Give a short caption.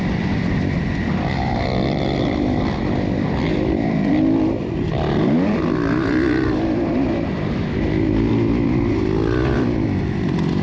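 Motocross bike engine, heard from on board, revving hard up and down through the gears as it is raced around a dirt track, the pitch rising and falling again and again, with other bikes' engines close by.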